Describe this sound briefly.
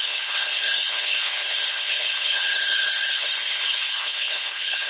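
Electric drill running at steady speed, spinning the horn ramrod tip on a homemade drill-powered mini lathe during its final fine grind by hand.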